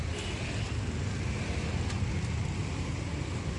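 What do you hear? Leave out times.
Steady road traffic rumble from cars and motorbikes passing on a busy city street.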